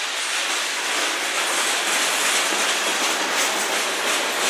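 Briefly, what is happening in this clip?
Freight train cars rolling past at speed close by: a steady rush of wheels on rail with the clickety-clack of wheels over rail joints.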